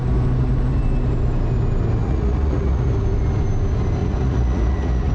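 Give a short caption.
Kodiak's PT6A turboprop engine running at low power while the aircraft taxis, heard from the cockpit: a steady drone with a faint high turbine whine that drifts slowly lower in pitch.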